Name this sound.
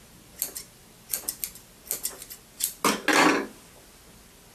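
sewing machine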